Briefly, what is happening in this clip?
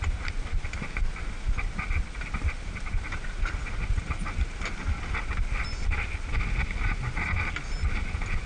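Mountain bike rolling slowly over grass. The handlebar-mounted camera picks up a steady low rumble and irregular knocks and rattles from the bike, with an occasional sharper click.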